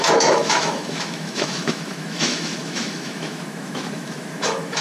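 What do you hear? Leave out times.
Scattered scrapes, clicks and rustles of a dustpan and a bag of dead leaves being handled during yard cleanup on gravel.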